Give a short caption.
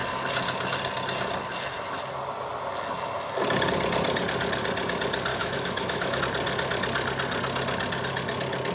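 Milling machine spindle running with a carbide end mill cutting the side of a metal workpiece in a vice.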